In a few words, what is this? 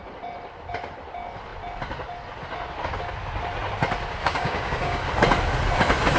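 train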